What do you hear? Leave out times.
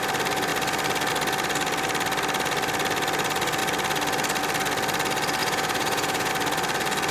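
8 mm film projector running steadily: a constant mechanical motor hum with a steady tone, unchanging throughout.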